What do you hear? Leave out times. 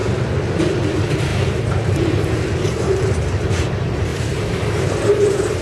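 Freight train of rail-loaded gondola cars rolling past close by: steel wheels on the rails make a steady rumble.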